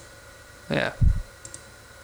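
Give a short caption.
A few faint, scattered computer mouse clicks over a steady faint electrical hum.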